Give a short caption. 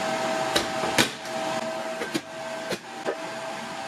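Nicer Dicer Exclusive pressed down on stacked zucchini slices, cutting them through the 7 mm grid insert: about six sharp plastic knocks as the lid hits home. Under it runs the steady fan hum and thin whine of the DeLonghi Multifry cooking.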